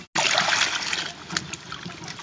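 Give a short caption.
Vegetables being washed by hand in a stainless steel bowl of water: water splashing and sloshing, with a few louder surges of splashing and small knocks of vegetables against the bowl.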